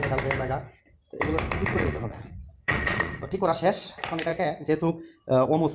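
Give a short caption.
A man talking, over a few quick, light hammer taps on a ceiling fan rotor's steel shaft to drive its ball bearing off.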